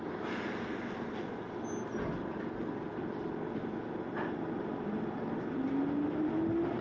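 Izuhakone Railway 3000-series electric train pulling away, heard from inside the car: a steady running rumble, then a motor whine that rises in pitch as the train accelerates. A sharp clack comes near the end.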